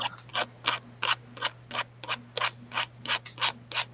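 Posca paint-marker nib scratching across paper in short, quick strokes, about five a second.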